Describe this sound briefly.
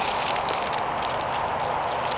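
Low rustling of a nylon gear-hanger strap being passed around a pine trunk and hooked up, with a few light clicks of its buckle or hook over a steady background hiss.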